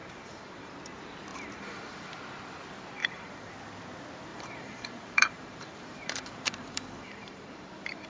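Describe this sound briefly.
Steady street background hum.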